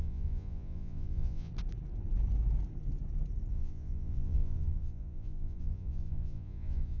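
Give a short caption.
Car on the move: a loud, steady low rumble of road and wind noise.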